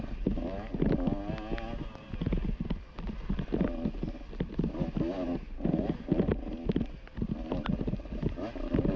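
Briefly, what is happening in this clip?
Dirt bike engine revving up and down, its pitch constantly rising and falling as the throttle works, over a steady low rumble and many sharp knocks and clatters from the bike riding over rough, wet ground.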